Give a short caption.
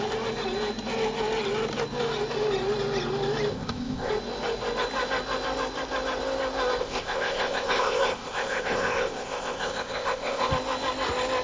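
Cross RC Demon scale crawler running, its electric motor and metal-geared aluminium G2 transmission whining with a pitch that wavers up and down as the throttle changes.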